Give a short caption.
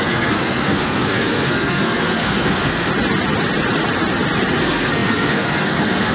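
Poultry washing machine running on a slaughter line: a steady noise of machinery and spraying water.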